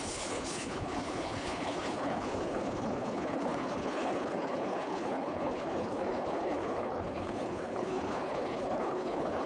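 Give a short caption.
Freight train cars rolling past in a steady loud rumble of steel wheels on rail, clicking over the rail joints.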